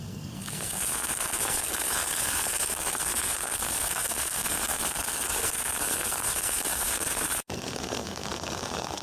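Rain falling on a river's surface, a dense, even hiss of drops with fine crackle. It swells in about half a second in and breaks off for an instant just after eight seconds before carrying on.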